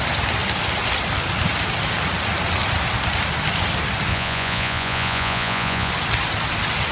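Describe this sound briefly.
Outdoor fountain jet spraying water into the air, the water splashing back down onto the pool's surface in a steady patter, with a low rumble underneath.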